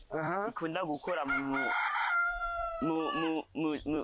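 A rooster crows once in the background, about halfway through, its call ending in a long, slightly falling note. A man is talking before and after it.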